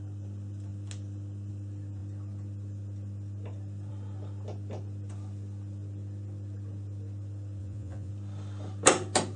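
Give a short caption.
Steady low electrical hum in a small room, with a few faint clicks as the Rockwell hardness tester's elevating handwheel is turned to bring the blade up to the indenter.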